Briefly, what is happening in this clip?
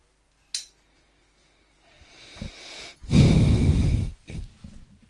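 A person breathing into an open microphone.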